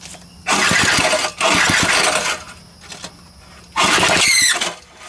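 Recoil starter of an old Briggs & Stratton small engine pulled three times, each pull a rough whir of about a second as the engine turns over without catching; the third pull carries a rising whine. The noise comes from the recoil starter, which the owner calls not a big deal.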